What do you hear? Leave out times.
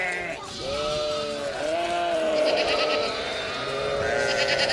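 A mixed flock of sheep and goats bleating, many calls overlapping one after another.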